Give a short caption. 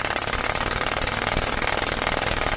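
JK590 drill rig drilling with its pneumatic down-the-hole hammer: a loud, steady, dense hammering over the rig's engine.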